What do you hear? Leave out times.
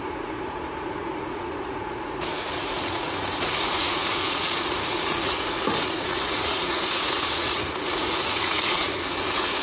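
Stir-fry sizzling in a nonstick pan as noodles, minced meat and basil are tossed with a spatula and wooden spoon, with a few light taps of the utensils.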